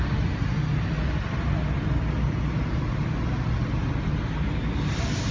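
Steady low rumble like an idling engine, with a brief hiss near the end.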